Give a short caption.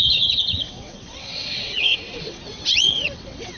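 Small songbirds chirping and singing in short, high-pitched bouts, with quick rising and falling notes and brief pauses between them.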